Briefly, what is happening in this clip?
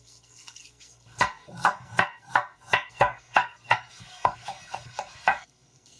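Kitchen prep sounds: crisp rustling and crunching of napa cabbage leaves being handled and salted.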